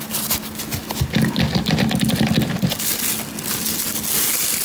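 Paper nail wipe rubbing and crinkling against a nail-art palette as it is wiped clean: a quick run of scratchy rubs about a second in, then a short swish near the end.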